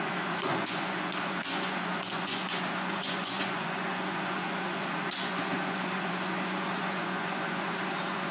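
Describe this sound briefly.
A kitchen knife knocking and cracking through the shell of a Balmain bug (slipper lobster) on a plastic cutting board over a steady kitchen hum.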